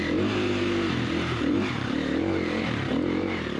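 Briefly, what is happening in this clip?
Dirt bike engine revving, its pitch rising and falling over and over as the bike is ridden.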